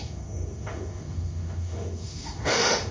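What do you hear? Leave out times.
Steady high-pitched drone with a faint low hum underneath.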